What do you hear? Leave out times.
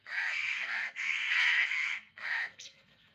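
Crows cawing over and over in quick runs of harsh calls.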